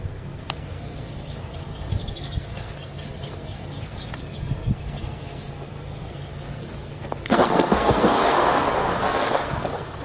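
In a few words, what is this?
splashing water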